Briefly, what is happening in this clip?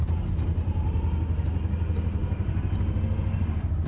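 Tractor diesel engine running steadily under load while pulling a hay rake, heard from inside the cab, with a low, even drone and a few faint rattling clicks.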